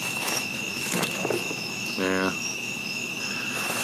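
Crickets trilling steadily in the night background. A sharp click comes about a second in, and a short low hum from the man a little after two seconds.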